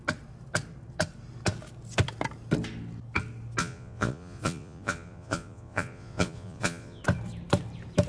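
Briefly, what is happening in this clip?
A wooden baton knocks on the spine of a Gerber Principle bushcraft knife, splitting hardwood.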